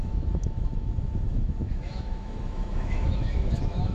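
Busy airport entrance ambience: a steady low rumble of traffic and crowd with a thin steady tone above it. Indistinct voices in the second half.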